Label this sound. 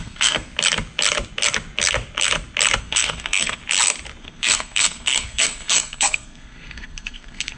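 ratchet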